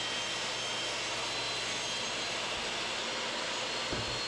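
Table saw running and ripping a sheet of plywood: a steady rush of cutting noise with a high motor whine over it.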